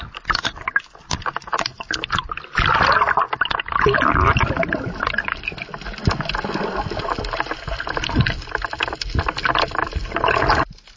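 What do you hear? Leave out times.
Water sloshing and gurgling around a spearfisher's action camera. Fine crackling clicks underwater.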